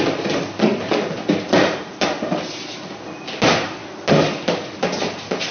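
A ball being kicked and bouncing on a hardwood floor, with quick running footsteps; the loudest thuds come about one and a half, three and a half and four seconds in.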